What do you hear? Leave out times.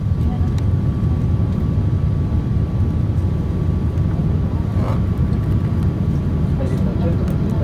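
Steady in-flight cabin noise of a Boeing 787-8 heard from a window seat over the wing: a deep, even roar of the jet engines and airflow, with a few faint steady tones over it.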